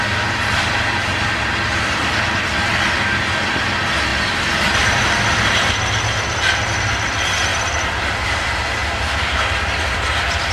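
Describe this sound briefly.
Loaded coal hopper cars of a freight train rolling past: a steady rumble of steel wheels on rail, with a faint thin high whine now and then.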